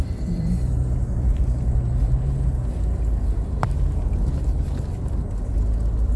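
Low, steady rumble of a car's engine and tyres heard from inside the cabin while driving, with one short sharp click about three and a half seconds in.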